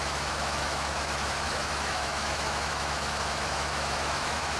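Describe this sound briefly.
Loud, steady rushing noise spread evenly from low to high.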